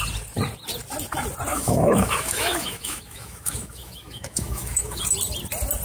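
Dogs play-fighting, with one loud, low dog vocalization lasting about half a second, about one and a half seconds in. Quieter scuffling and scattered clicks fill the rest.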